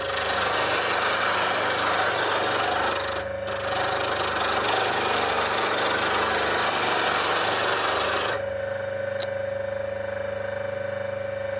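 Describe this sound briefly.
Axminster Trade slow-speed bench grinder switched on.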